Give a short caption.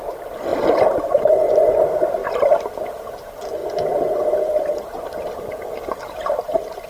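Water sloshing and gurgling, heard muffled through a camera held underwater, swelling and fading with scattered small clicks.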